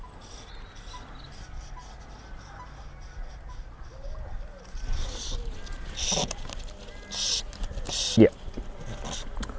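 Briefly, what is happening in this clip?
Outdoor ambience with birds calling now and then, over a steady low rumble of wind on the microphone.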